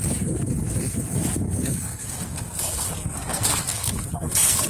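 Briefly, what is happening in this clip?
Wind buffeting the microphone over choppy sea water, a steady low rumble, with water sloshing and splashing close by.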